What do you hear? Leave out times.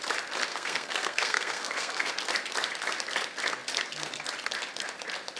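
A small audience applauding.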